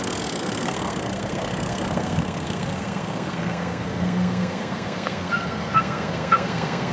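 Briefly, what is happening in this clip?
BMX bikes riding on pavement.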